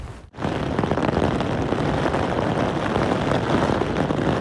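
Heavy rain falling, a dense steady patter of many drops that starts abruptly about half a second in.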